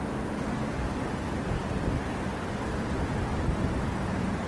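Steady outdoor background rumble of distant traffic, with wind noise on the microphone.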